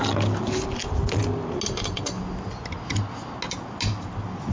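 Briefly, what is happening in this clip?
Bolts being tightened with a T-handle hex key into a two-piece split-rim wheel, with small metallic clicks and taps.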